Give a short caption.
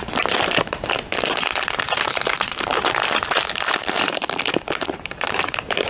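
Plastic-film packet of Peanut M&M's crinkled close to the microphone.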